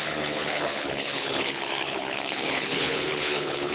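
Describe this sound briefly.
Several grasstrack solo racing motorcycle engines running hard together as the bikes slide through the bend. The loud engine notes waver slightly in pitch as they throttle on and off.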